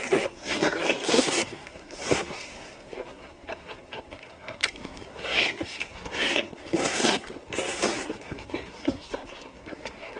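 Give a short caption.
Eating sounds: braised beef rib meat torn from the bone, bitten and chewed in wet, crunchy bursts separated by quieter stretches.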